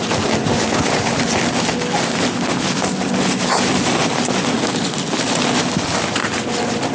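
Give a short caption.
Heavy-duty polyester landscape fabric rustling and crinkling as it is unrolled and smoothed down into a dug trench, with scattered soft taps and scuffs, fairly quiet. A faint steady hum runs underneath.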